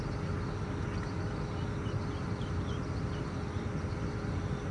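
Steady low outdoor rumble with a constant hum running through it, and a few faint short high chirps about two to three seconds in.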